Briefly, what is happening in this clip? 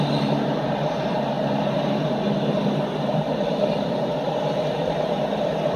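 Steady rushing of the fast Niagara River current running past the pier, an even, unbroken noise.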